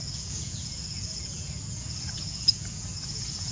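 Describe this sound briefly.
Steady chorus of insects chirping in a fast, even pulse over a low rumble.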